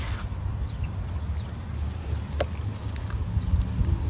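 Steady low outdoor rumble with a few faint, short crackly ticks, as gloved hands set a crisp fried breadcrumb-coated cheese ball onto a burger bun on a wooden board.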